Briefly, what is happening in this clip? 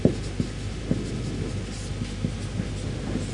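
Marker pen writing on a whiteboard: faint, irregular short strokes and taps as letters are written.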